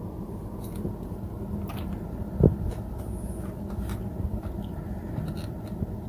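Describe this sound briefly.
Handling noise as a Gigaset cordless phone handset and its C610 IP base are held and touched.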